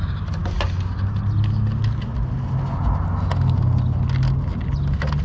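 A few small clicks and taps from the plastic RC car body and its body clip being fitted by hand, over a steady low rumble.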